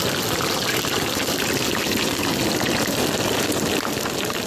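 Chicken lollipop pieces deep-frying in a pan of hot oil on their second fry: a steady sizzle with many small crackles.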